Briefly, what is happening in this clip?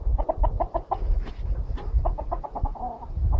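Chickens clucking.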